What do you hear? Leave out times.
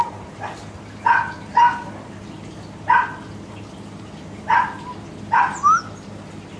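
Doberman puppy yapping in short, high barks again and again.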